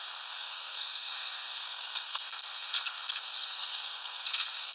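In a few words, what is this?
birds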